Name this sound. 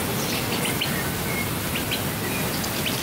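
bird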